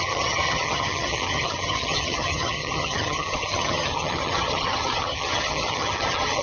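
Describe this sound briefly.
The small electric hydraulic pump of a scale model CAT 950M wheel loader whirs steadily, with many sharp clicks and gravel rattling as the bucket tips its stones into a model screening plant.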